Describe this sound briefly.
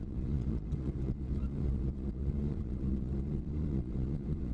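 Boeing 737-400 cabin noise on final approach: the CFM56-3 turbofan engines and the airflow make a steady, loud low rumble with a steady hum through it.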